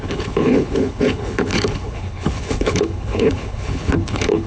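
Irregular clicks, knocks and rubbing as a hand and tool work a small latch loose behind a car's rear seat.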